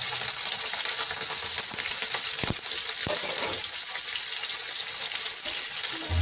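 Chopped green chillies frying in hot oil in a karahi: a steady, loud sizzle, with two sharp pops about two and a half and three seconds in.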